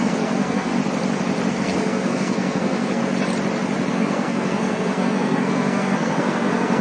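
Heavy-haul truck's diesel engine running with a steady low drone as it pulls a low-loader carrying a tram car.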